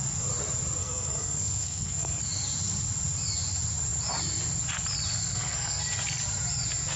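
Steady high-pitched insect drone, with a run of short falling chirps about once a second, over a low rumble.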